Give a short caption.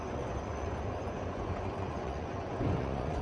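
O gauge model train running on an exhibition layout, heard as a steady rumbling hiss with a faint steady whine, over the hall's background noise.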